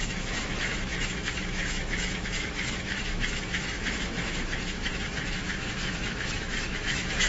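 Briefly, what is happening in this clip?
Hands kneading and rolling a small piece of taro and glutinous-rice dough between the palms.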